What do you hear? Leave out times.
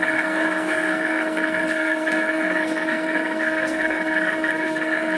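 Epson L3210 ink tank printer running its print-head cleaning cycle: a steady motor whine from the cleaning station pumping ink through the head into the waste ink pad.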